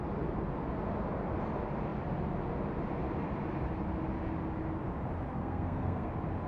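Steady low rumble of outdoor background noise, with a faint brief hum twice near the middle.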